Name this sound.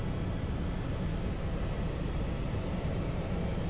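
helicopter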